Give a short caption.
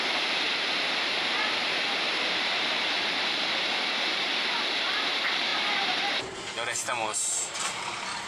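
Loud, steady rush of the Pailón del Diablo waterfall and the white water churning in its rock gorge.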